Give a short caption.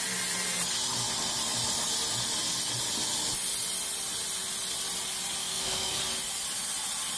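Sawmill band saw running through an acacia log: a steady, loud hiss of the blade cutting, with the machine's hum beneath it.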